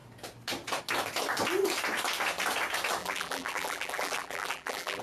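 Small audience applauding, the clapping starting under a second in and dying away near the end.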